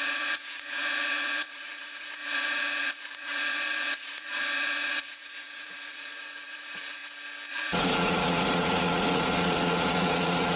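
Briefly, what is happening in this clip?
CNC plasma cutter cutting sheet metal.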